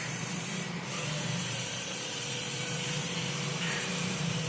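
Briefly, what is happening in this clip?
Small DC gear motors of an Arduino obstacle-avoiding robot car whirring steadily as it drives, with a few brief higher-pitched whirs.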